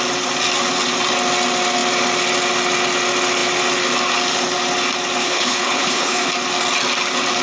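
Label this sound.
drill press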